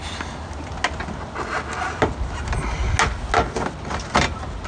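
A plastic bumper shell being pressed and worked into place over a pickup's rear steel bumper: five sharp plastic clicks and knocks, the loudest two close together a little past the middle.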